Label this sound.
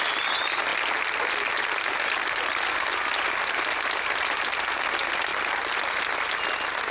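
crowd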